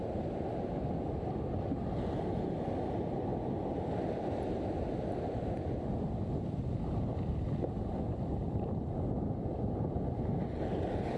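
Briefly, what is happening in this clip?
Heavy surf washing up a beach, mixed with strong wind rumbling on the microphone: a loud, steady rush with no break.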